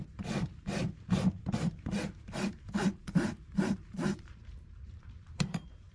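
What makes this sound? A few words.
hoof rasp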